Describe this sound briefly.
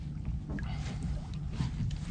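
Water slapping and splashing against a fishing kayak's hull over a steady low rumble, with scattered small knocks and clicks from the kayak and gear.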